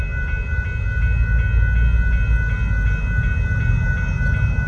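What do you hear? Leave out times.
Railroad grade-crossing warning bell ringing in a quick, even, repeating rhythm while the gates are down, over a low rumble.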